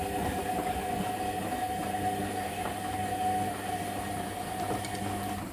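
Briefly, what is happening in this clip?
Bendix Duomatic washer-dryer turning its drum during the wash: a steady motor hum and whine with the wet load sloshing and light knocks.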